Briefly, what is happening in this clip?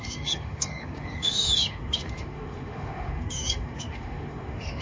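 Common kestrel chicks calling while being hand-fed.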